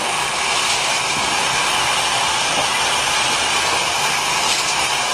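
Hand-held hair dryer blowing steadily, a loud even rushing noise.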